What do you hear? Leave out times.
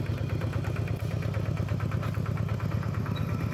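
Two-wheel walking tractor's single-cylinder diesel engine running steadily with an even, rapid chug while it pulls a wooden trailer.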